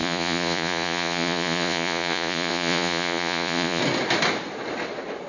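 A passing train's wheels clattering quickly over a railroad diamond crossing. The clatter stops about four and a half seconds in, and the train's sound then fades away.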